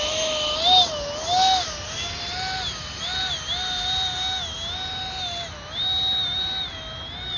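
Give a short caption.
64 mm electric ducted fan of a foam RC F-16 jet, driven by a brushless motor, whining in flight. Its pitch rises and falls with each throttle change.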